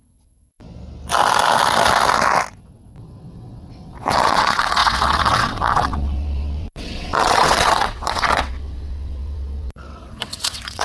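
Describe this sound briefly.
A car tyre rolling over and crushing plastic and brittle objects.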